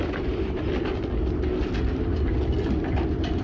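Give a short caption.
Steady low rumble of an engine running, with a few faint light clicks scattered over it.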